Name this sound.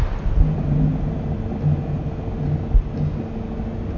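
rumble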